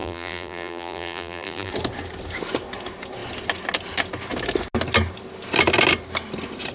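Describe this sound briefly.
Scattered light clicks and knocks of handling as an ash wooden bar clamp is brushed with boiled linseed oil, a few knocks louder than the rest, over a faint steady hum.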